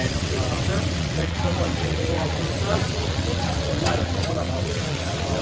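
Food sizzling on a hibachi flat-top griddle over a steady low hum, with indistinct chatter and a sharp click about four seconds in.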